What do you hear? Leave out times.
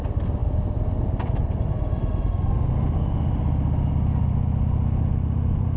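Motorcycle engine running steadily under way, heard from the bike with wind rushing over the microphone.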